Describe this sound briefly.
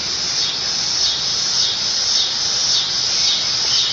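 Dog-day cicada (Neotibicen canicularis) singing: a high, pulsing buzz that swells steadily louder.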